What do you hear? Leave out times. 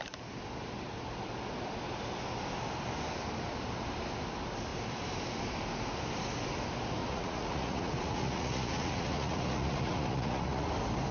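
R46 subway train approaching on elevated tracks and pulling into the station, its rumble growing steadily louder as it nears.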